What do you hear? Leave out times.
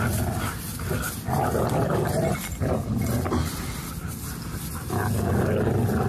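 Pit bulls growling in low, rough rumbles, one after another, while tugging against each other on a rope toy.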